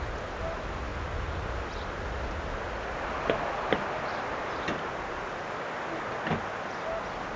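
Bicycle rolling slowly along a dirt path, heard as a steady low rumble of tyres and wind on the helmet camera's microphone that fades about four and a half seconds in, with a few faint clicks and ticks.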